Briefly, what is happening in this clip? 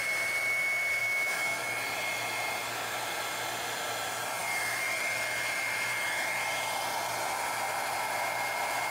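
Hair dryer running steadily, blowing thinned acrylic paint across a canvas: rushing air with a thin, steady high whine, and small dips in level now and then as it is swept over the paint.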